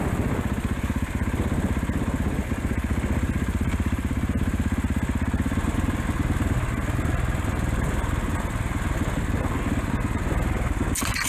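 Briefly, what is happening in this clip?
KTM 500 dirt bike engine running at a fairly steady low throttle along the trail.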